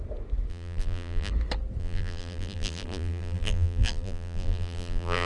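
Metallic clicks and clinks of a Chiappa Rhino .357 Magnum revolver being unloaded, its cylinder open and spent brass cases being worked out, in a string of irregular sharp clicks. A brief rustle near the end.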